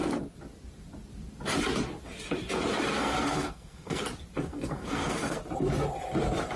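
Cardboard camera box being handled and opened: the inner box sliding out of its sleeve, then the lid and inner flaps lifted, with faint scuffs and rustles and a soft thump about five and a half seconds in.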